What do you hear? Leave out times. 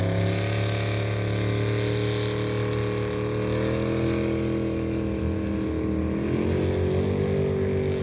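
Race jet boat engines running hard on the river, a steady high-revving drone.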